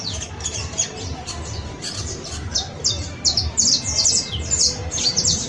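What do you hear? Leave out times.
Saffron finch (Sicalis flaveola) singing.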